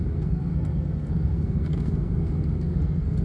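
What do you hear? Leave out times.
Airbus A330neo cabin noise while taxiing after landing: a steady low rumble of the engines at idle.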